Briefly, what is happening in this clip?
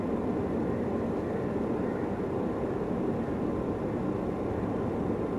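Steady low rushing background noise that never changes, with a faint steady tone in it and no separate strokes or knocks.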